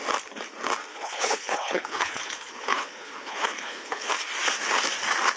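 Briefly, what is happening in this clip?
Ice coated in matcha milk powder being bitten and chewed close to the microphone: a dense, continuous run of crunching and crackling as the ice breaks up.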